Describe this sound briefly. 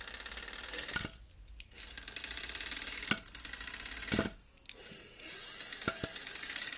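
Hexbug BattleBots Tombstone toy's small electric motor spinning its 3D-printed asymmetric blade, a steady high whine that stops and starts again several times. Sharp knocks come in between as the blade strikes a styrofoam block and the arena.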